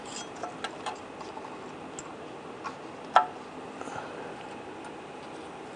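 Small metallic clicks and taps as a parking brake shoe's hold-down spring clip is worked onto its pin, with one sharper click about halfway through.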